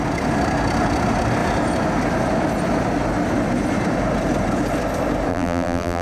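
Baldwin AS-616 diesel-electric locomotive pulling a freight train past, its diesel engine running steadily along with the rumble of the train on the rails.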